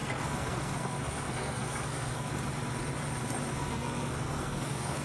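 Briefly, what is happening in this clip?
Hitachi hydraulic excavator's diesel engine running steadily under load while it tears down a concrete apartment wall, with scattered crunching and clattering of breaking concrete and falling debris over the drone.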